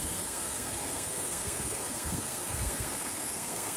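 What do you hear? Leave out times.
Water from an overflowing irrigation tank rushing and churning in a steady stream of white water over a concrete spillway, with occasional low thumps on the microphone.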